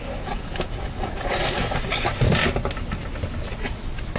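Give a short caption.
Sheets of paper and cardstock rustling and tapping as they are handled and laid down on a journal page: scattered light clicks and short rustles.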